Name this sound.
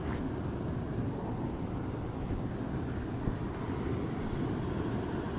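river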